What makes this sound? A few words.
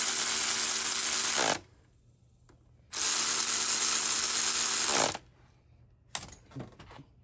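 electric ratchet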